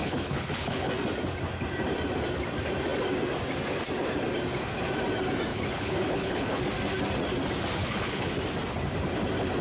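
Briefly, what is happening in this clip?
Coal train's bathtub gondola cars rolling past, their steel wheels making a steady rumble on the rails.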